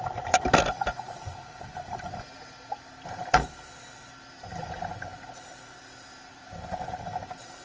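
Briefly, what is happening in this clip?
A diver breathing underwater through a regulator: a hissing inhale.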